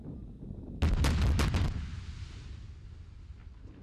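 Special-effects napalm fireball going off: a sudden blast about a second in, with a quick cluster of sharp cracks over the next second, then a low rumble that fades away.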